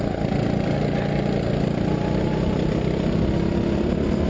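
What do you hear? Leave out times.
Rental racing kart's engine running hard, heard close up from a camera mounted on the kart, its pitch rising and falling with the throttle through the corners.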